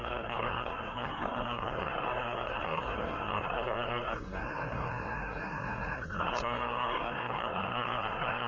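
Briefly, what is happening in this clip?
Kenwood TS-480 transceiver receiving in AM, its speaker giving a steady hiss of static: powerline noise interference on the HF bands.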